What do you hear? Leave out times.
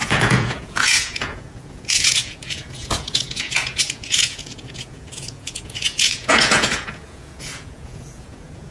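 Orange plastic spoon scooping coloured craft sand from plastic pots and scraping and tapping it onto a sticky sand-painting card. The sound is irregular: scratchy rustles and small plastic clicks, with short quiet gaps between them.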